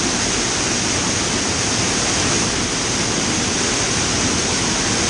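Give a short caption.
Cave waterfall: a steady, unbroken rush of falling water splashing into a pool.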